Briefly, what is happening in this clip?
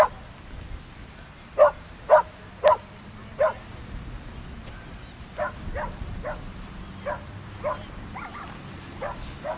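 A dog barking repeatedly in short runs of three or four barks.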